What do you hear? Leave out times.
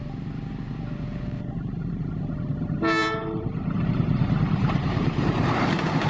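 A level-crossing warning bell rings in alternating two-tone dings.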